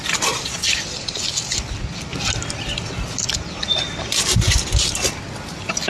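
Grape-vine leaves rustling, with scattered small clicks and crackles, as a boy bites grapes straight off the vine and chews them. Two sharp, louder sounds come close together a little before the end.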